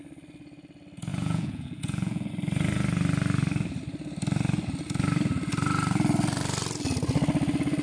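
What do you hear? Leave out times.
Doodlebug mini bike's small single-cylinder engine running as the bike is ridden around, the engine note rising and falling with the throttle.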